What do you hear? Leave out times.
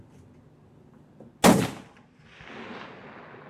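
A single rifle shot on a 300 m shooting range: one sharp crack that rings briefly.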